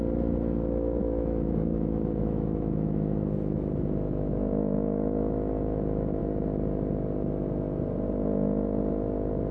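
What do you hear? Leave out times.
Kawasaki Ninja 400 parallel-twin engine running through an Akrapovic full-system exhaust while riding, its pitch rising and falling gently with the throttle.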